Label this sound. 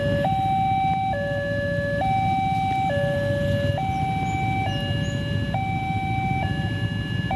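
level crossing alarm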